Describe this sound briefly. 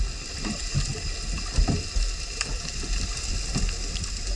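Muffled underwater sound from a submerged camera: water sloshing against it, with irregular dull knocks.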